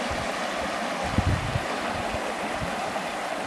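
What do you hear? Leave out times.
Flowing stream water rushing steadily, with wind buffeting the microphone.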